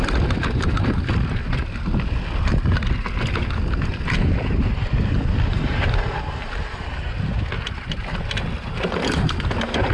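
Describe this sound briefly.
Mountain bike descending a rocky downhill trail at speed: wind rumbling on the camera microphone, with the tyres rolling over rock and the bike rattling and knocking in many sharp clatters.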